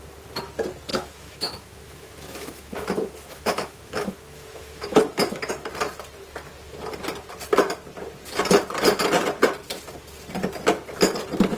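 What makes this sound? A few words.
glass bottles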